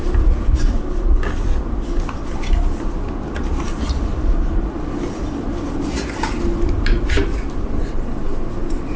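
A full-face helmet in a cloth drawstring bag being handled: fabric rustling, with scattered clicks and light knocks and bumps as it is turned over and set down.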